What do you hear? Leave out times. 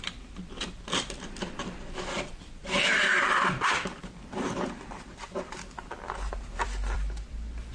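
3D-printed plastic parts being handled and slid together by hand: scattered clicks, taps and rubbing.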